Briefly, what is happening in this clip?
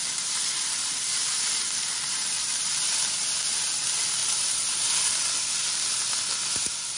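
Diced onions and bell peppers sizzling as they fry in hot oil, stirred with a wooden spoon.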